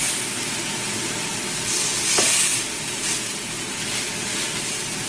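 Slider patties sizzling as they sear in a hot pan, the hiss swelling and easing every second or so, with a brief click partway through.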